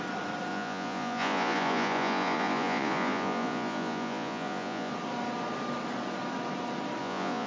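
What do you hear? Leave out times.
Heavy-duty CK6031B face lathe running: a steady mechanical hum with several steady whining tones.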